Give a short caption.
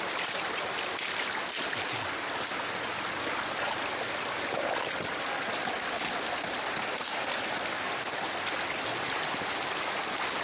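Shallow floodwater running steadily across a road.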